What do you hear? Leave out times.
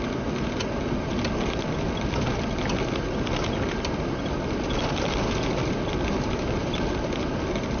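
Off-road vehicle driving along a rough dirt track: steady engine and tyre rumble, with frequent small rattles and knocks from the bumpy ground.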